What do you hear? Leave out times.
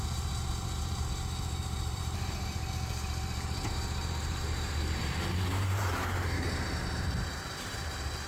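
Mule shed mover's engine running steadily.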